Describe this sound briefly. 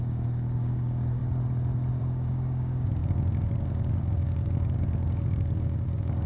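Kawasaki W800's air-cooled parallel-twin running through its stock exhaust under way.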